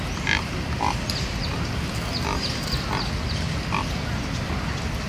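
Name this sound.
cormorant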